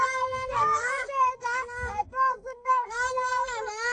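Young children singing together in high, sustained notes, with a short break a little after two seconds in.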